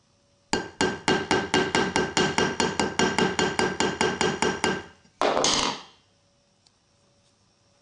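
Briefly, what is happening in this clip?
Ball peen hammer tapping the pivot pin of a slip-joint folding knife whose bolster rests on a hammer head, peening the pin to tighten the loose pivot and take out blade play.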